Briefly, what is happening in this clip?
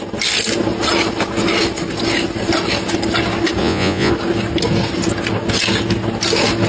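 A gorilla chewing pieces of crunchy green bell pepper: irregular crisp crunches.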